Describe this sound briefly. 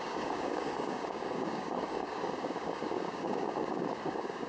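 Ocean surf washing and breaking in the shallows.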